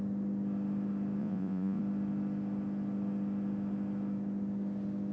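Steady electrical hum, a low drone with fainter higher overtones. From about half a second in until near the end, a faint higher buzz sits over it.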